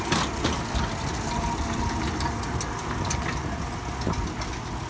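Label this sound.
locomotive horn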